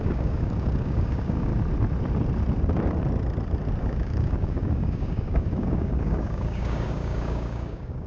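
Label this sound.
go-kart engine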